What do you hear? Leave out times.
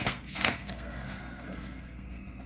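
A deck of tarot cards shuffled by hand.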